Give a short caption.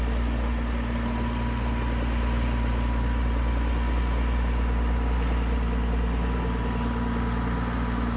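A running engine: a loud, even low rumble with a constant hum, holding steady with no revving.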